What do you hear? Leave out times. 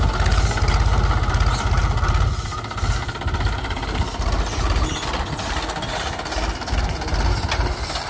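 Mahindra B-275 DI tractor's three-cylinder diesel engine running steadily, with a deep rumble.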